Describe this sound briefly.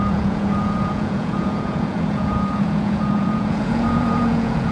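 Backup alarm on a Roadtec RP-190 asphalt paver beeping at an even pace over the steady running of its Cat C7 diesel engine.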